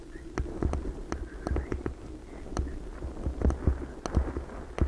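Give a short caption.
Bicycle jolting over a bumpy dirt path, heard through a camera mounted on the bike or rider: irregular knocks and rattles over a low rumble.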